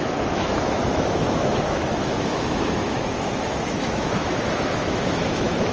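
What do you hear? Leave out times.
Wind buffeting the microphone over a steady wash of sea surf.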